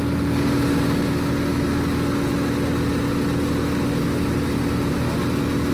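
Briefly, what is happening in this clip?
An engine running steadily at one constant speed close by, with a strong, unchanging hum.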